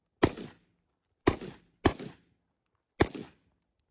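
Four carbine rifle shots fired at an irregular pace, about a second apart with one quicker pair, each shot followed by a short echo.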